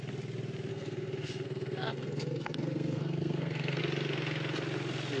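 Quad bike (ATV) engine running steadily at low revs, growing a little louder about halfway through as it comes nearer.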